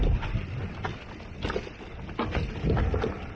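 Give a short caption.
Mountain bike rolling down rocky, leaf-strewn singletrack: tyres crunching over dirt, leaves and rocks, with repeated knocks and rattles through the frame and wind noise on the microphone. It ends in a louder clatter as the rider goes down in a crash.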